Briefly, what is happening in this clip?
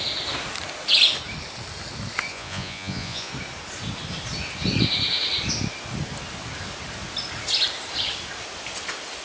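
Several birds chirping and calling in short, high phrases throughout.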